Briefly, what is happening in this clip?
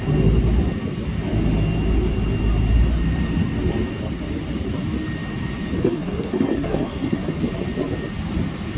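Heavy diesel machinery running.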